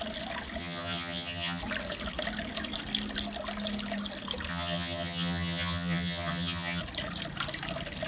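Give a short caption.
Water in a fish tank trickling and splashing steadily, a continuous crackling patter of running water.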